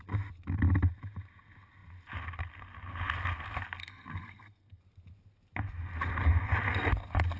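Hiking boots crunching through dry leaf litter and brushing past dwarf palmetto fronds, step after step, with a short pause about four and a half seconds in.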